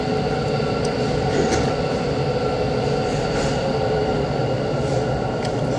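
Steady mechanical hum of restaurant equipment, such as ventilation or kitchen machines, with several constant tones over a low rumble and a few faint clicks.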